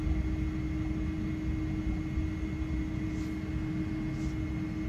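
Jet airliner cabin noise heard from inside, with the engines running: a steady low rumble carrying two steady hum tones, one low and one high.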